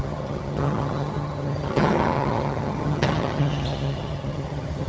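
Squash rally: a few sharp cracks of the ball struck by the rackets and hitting the walls, echoing in the enclosed court, the loudest about two seconds in. Near the end come short high squeaks, typical of court shoes on the wooden floor.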